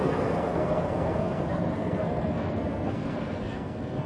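Intimidator's B&M hyper coaster train running past on the steel track close by: a loud rush of train and wheel noise that fades gradually as the train moves away.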